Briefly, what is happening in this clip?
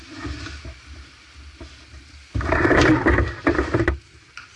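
Scattered knocks and handling sounds on a plywood workbench.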